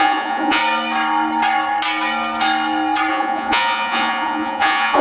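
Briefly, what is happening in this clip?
Church bells rung in a festive repique, many quick strikes overlapping in a continuous ringing peal, calling the faithful to Mass.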